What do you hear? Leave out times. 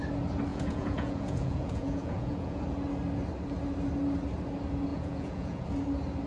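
Airport ramp noise from jet aircraft: a steady low roar with a constant droning hum.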